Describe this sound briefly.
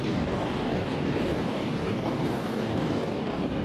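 Strong wind buffeting the microphone: loud, steady, rough noise with a heavy low rumble.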